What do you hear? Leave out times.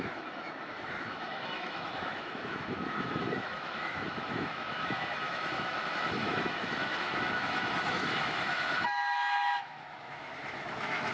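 Indian Railways WDG-3A ALCo diesel locomotive sounding its horn in one long blast as it approaches, growing louder.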